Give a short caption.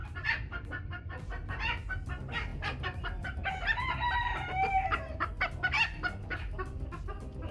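Bantam chickens clucking throughout.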